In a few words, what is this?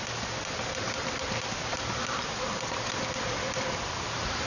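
phone touchscreen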